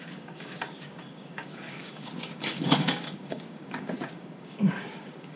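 Scattered light metal clicks and knocks as the rear wheel, chain and chain adjusters of a BMW F850GS motorcycle are worked on by hand, with a louder clatter about two and a half seconds in and a duller knock near the end.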